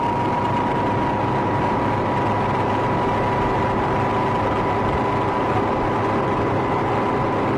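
Motor cutter's engine running steadily under way, loud over a dense rush of noise, with a thin steady whine that rises very slightly in pitch.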